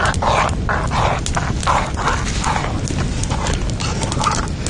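Wood fire crackling with irregular sharp pops, under softer scraping and knocking of a metal pan of boiling noodles being stirred and lifted off the fire.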